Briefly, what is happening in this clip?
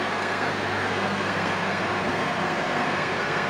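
Steady mechanical drone of heavy roadworks machinery.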